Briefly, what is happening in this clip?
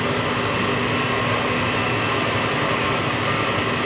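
KitchenAid stand mixer running steadily at speed, its wire whisk beating egg whites with sugar into meringue.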